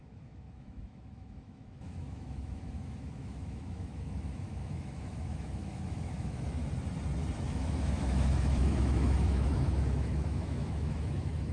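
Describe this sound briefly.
Refuse lorry driving through deep floodwater on a road.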